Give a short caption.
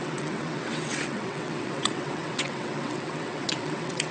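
Scattered small, sharp wet clicks and squishes of swollen, water-soaked raisins, about seven in all, over a steady low hum.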